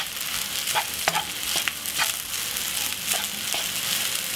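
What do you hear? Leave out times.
Cooked rice frying and sizzling in a non-stick frying pan while a wooden spatula stirs it. The spatula scrapes and taps against the pan in irregular clicks over a steady sizzling hiss.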